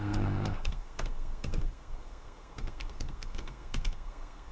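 Typing on a laptop keyboard: irregular key clicks as someone searches for something on screen, with a brief low hum near the start.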